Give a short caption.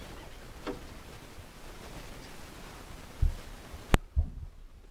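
Steady wind noise buffeting the microphone on an open boat at sea.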